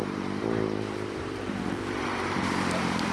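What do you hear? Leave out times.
A motor engine running close by.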